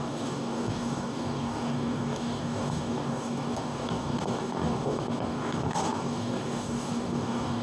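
Small clicks and taps of a USB-C cable connector and a plastic multiport adapter being handled and plugged into a laptop's USB-C port. The clicks come in a cluster in the middle, the sharpest about two-thirds through, over a faint steady hum.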